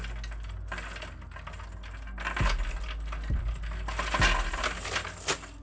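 Steel chain clinking and rattling as its links are handled and gathered over the back of a wooden chair, in a busy stream of small metallic jingles that is densest in the middle.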